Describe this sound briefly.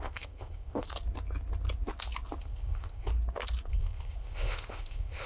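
Close-miked biting and chewing of a thick toast sandwich with lettuce leaves: irregular crisp crunches and moist chewing throughout, over a steady low rumble.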